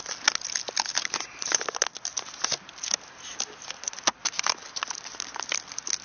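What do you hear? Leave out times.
Handling noise.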